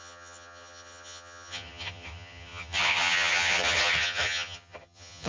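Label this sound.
pen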